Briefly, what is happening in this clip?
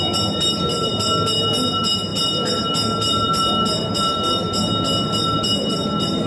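A temple bell struck rapidly and continuously in an even rhythm, ringing on a few steady pitches. Underneath is a murmur of many voices reciting together.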